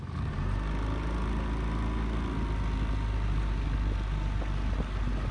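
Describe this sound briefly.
A boat's motor running steadily.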